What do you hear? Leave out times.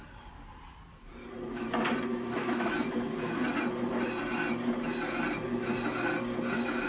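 Vertical metal-cutting bandsaw running with a steady hum and a regular clicking rhythm.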